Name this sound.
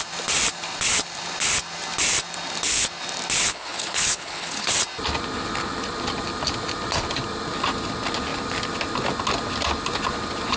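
desoldering gun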